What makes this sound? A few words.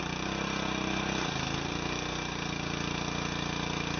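pressure washer engine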